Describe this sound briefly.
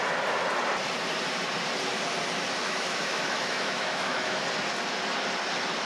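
Steady jet engine noise from an Airbus A330-243's Rolls-Royce Trent 700 turbofans.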